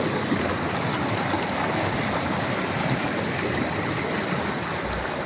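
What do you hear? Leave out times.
Clear spring water rushing and splashing over rocks and a low stone weir in a channel, a steady full rush of water.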